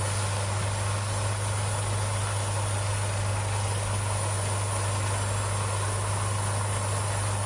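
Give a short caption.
Peterson whole-tree drum chipper running steadily at working speed, its large diesel engine and chipping drum making a loud, unbroken drone with a strong low hum, while chips blow out through the discharge spout.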